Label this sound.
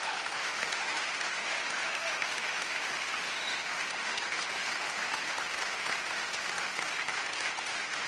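applause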